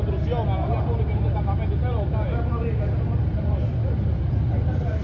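Several indistinct voices talking at once over a steady low rumble.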